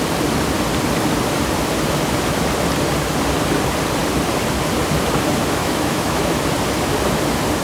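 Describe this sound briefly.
Mountain valley stream, its water rushing in a steady, unbroken hiss with no changes.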